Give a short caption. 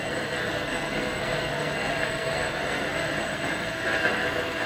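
Steady running noise of a PU sole moulding machine with its rotary conveyor.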